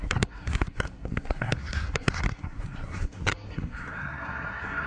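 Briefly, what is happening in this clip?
A crocodile's jaws clamped on a camera, its teeth knocking and scraping against the housing in a rapid run of sharp clicks and knocks over a low rumble.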